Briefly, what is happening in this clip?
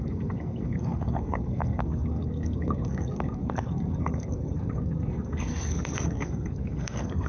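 Water of a partly frozen stream flowing gently over stones: a steady trickling rush.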